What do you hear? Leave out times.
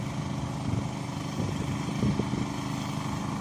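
Turtle tiller, a rice-paddy hand tractor, with its 12 hp Yamma diesel engine running steadily as it works through deep mud. The engine grows gradually louder as the machine draws nearer.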